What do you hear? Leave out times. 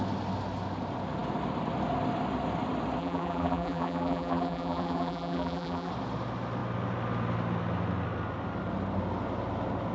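Tractor-driven wheat thresher running steadily while wheat sheaves are fed into it. The spinning threshing drum and belt pulleys make a loud, continuous mechanical drone over the Fiat 480 tractor's diesel engine working under load.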